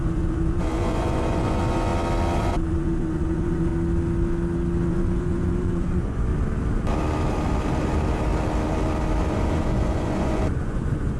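TVS Apache RTR 160 2V's single-cylinder engine held at high revs in top gear near its top speed, a steady engine note with little change in pitch, over heavy wind rush on the microphone. The note shifts slightly about six seconds in.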